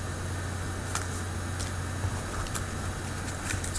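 Steady low hum and hiss of room background noise, with a few faint light ticks from trading cards being handled.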